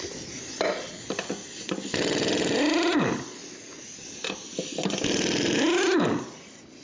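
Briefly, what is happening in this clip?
Pneumatic impact wrench run in about five short bursts on a car wheel's lug nuts, loosening them to take the wheel off; in each burst the motor's pitch rises and falls back.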